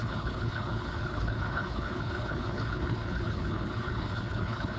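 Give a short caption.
Motor cruiser's inboard diesel engine idling steadily, heard from inside the wheelhouse.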